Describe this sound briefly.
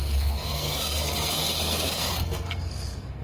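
Axial SCX10 II RC crawler driving, its brushed electric motor and gearbox whining, the pitch rising and falling with the throttle, over a steady low rumble.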